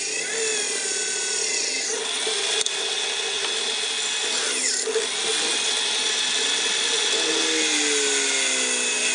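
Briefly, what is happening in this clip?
Drill press running, its twist bit boring pin holes through the steel handle tang of a knife made from an old file, the whine wavering up and down in pitch as the bit cuts.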